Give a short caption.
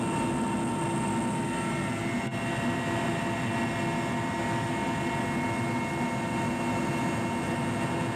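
Mi-8 helicopter's twin turboshaft engines and rotor heard from inside the cabin: a loud, steady drone with several steady whining tones above it.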